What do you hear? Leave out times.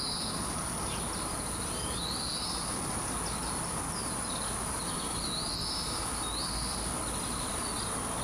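Outdoor summer ambience.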